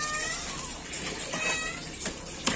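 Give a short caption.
Several young kittens meowing over and over, short high calls that rise and fall, sometimes overlapping, as they call for their mother.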